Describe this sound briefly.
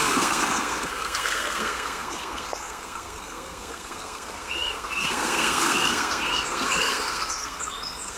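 Outdoor nature ambience.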